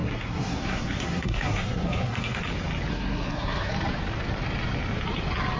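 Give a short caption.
Riding noise of a bicycle on a village street: a steady low rumble from the tyres and the air moving past.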